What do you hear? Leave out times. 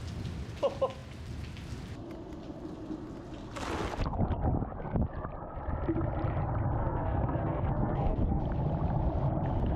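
Dry ice bubbling and fizzing in a basin of water, a steady rushing hiss.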